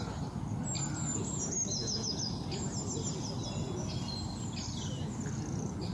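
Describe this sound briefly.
Small songbirds singing throughout, with many short high trills and runs repeating.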